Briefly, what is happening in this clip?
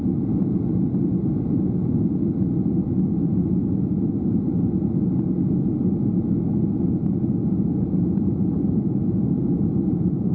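Steady cabin drone of a Garuda Indonesia Boeing 737-800 in its climb after takeoff: jet engines and rushing airflow heard from a window seat over the wing. A deep, even roar with no changes.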